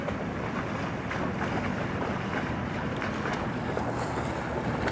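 Boat motor running steadily, with wind noise on the microphone.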